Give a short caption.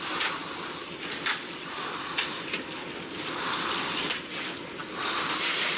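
Tools scraping and sliding through wet concrete as it is spread and screeded, in irregular strokes.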